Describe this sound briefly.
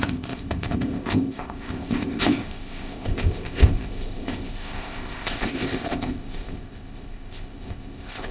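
Steel ISO30 collet clicking and scraping against the bore of a milling machine's high-speed quill as it is pushed in and turned by hand.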